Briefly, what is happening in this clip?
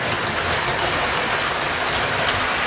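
Model trains running on the layout's track: a steady hiss of wheels and motors with light ticking over the rails.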